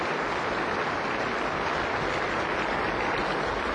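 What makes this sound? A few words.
audience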